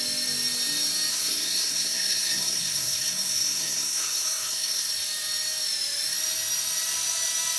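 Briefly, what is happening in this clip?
Small 4-channel RC airplane's electric motor and propeller whining steadily in flight.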